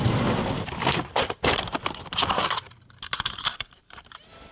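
Handling noise: rustling and clattering for about the first three seconds, then a few separate sharp clicks as a MiniDV tape cassette is fitted into a Sony camcorder's tape compartment.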